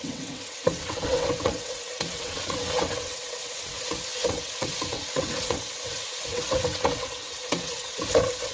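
Chopped cabbage, onion and potato sizzling steadily in hot oil in a pan, while a wooden spatula stirs them, with frequent short knocks and scrapes against the pan.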